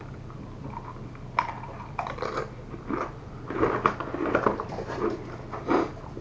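Paqui ghost pepper tortilla chip being bitten and chewed, a run of irregular crunches starting about one and a half seconds in.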